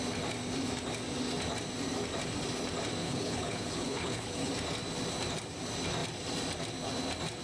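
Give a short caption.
Two-side-seal plastic bag making machine running: a steady mechanical clatter over a low hum, with repeated clicks from its moving parts.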